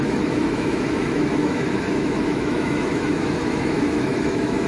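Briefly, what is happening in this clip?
Commercial wok stove's gas burner roaring steadily at high heat, with a few faint steady hums above the roar.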